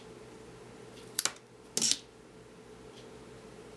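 Scissors snipping double-sided tape off its roll: two short sharp snips about half a second apart, the second slightly longer, over a faint steady hum.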